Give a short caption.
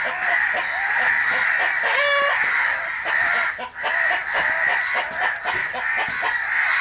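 A hen and a crow fighting: hen clucking and squawking and crow cawing.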